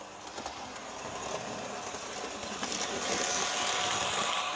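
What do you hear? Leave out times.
Märklin 3369 model of an ÖBB class 1118 electric locomotive, fitted with a high-performance (HLA) motor and ball bearings, running light on metal Märklin M-track.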